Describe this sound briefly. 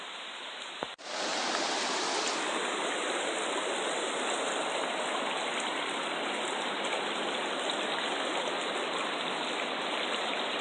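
Shallow river water rushing over a flat rock slab, a steady loud splashing hiss.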